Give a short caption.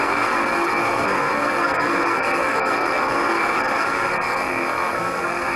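A 250 cc quad's engine running under way, with a steady rushing noise over it from the onboard camera.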